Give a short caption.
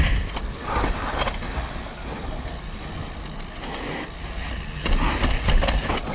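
Mountain bike descending a rough dirt and rock trail: tyres rumbling over the ground while the bike rattles.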